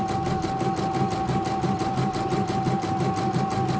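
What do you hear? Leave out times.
CNY portable computerised embroidery machine stitching a design, its needle running in a fast, even rhythm over a steady motor hum.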